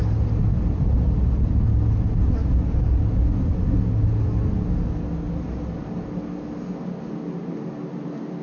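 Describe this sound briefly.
Honey bees buzzing around an open hive box, a steady hum.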